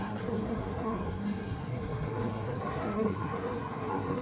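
Steady, even rumbling background noise, with a couple of faint short zebra finch calls over it.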